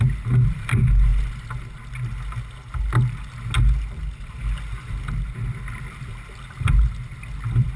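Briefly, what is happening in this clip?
J/24 keelboat sailing through chop: water rushing along the hull and uneven low rumbling gusts of wind on the microphone, with a few sharp knocks.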